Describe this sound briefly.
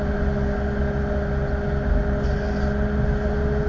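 Steady engine drone of a jetliner pushback.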